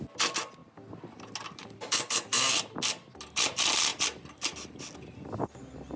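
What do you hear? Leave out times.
Impact wrench with a 17 mm impact socket undoing the bolts of a vehicle's tow points.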